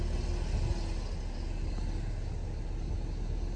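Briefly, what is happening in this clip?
Car driving along a road: a steady low rumble of engine and tyre noise with a faint hum.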